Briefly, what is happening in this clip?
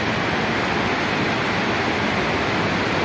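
Steady rainfall, an even hiss that does not let up.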